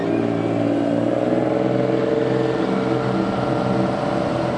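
Boat engine running steadily, its pitch rising a little about a second or two in as the launch picks up speed.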